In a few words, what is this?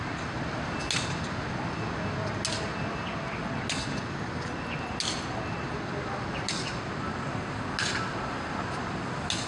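shuttlecock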